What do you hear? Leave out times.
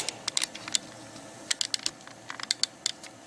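Irregular clicking and tapping of a computer keyboard and mouse, in two quick runs of clicks.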